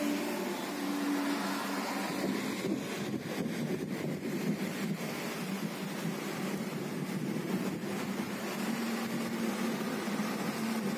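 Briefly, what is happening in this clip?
Heavy rain and wind: a loud, steady, even hiss.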